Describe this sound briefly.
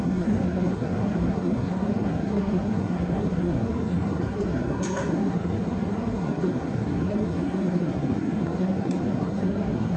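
A steady mechanical drone, with a few light clinks and scrapes of a spatula stirring soya chunk curry in a wok.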